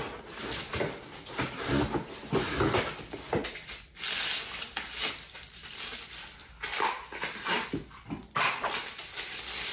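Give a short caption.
Packaging rustling and crinkling while a vacuum wand and parts are pulled out of a cardboard box, with scattered knocks and clicks of the parts being handled.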